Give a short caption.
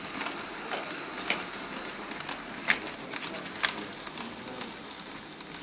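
A model railway goods train running along the layout's track: a steady rattle of small wheels on rails, with scattered sharp clicks.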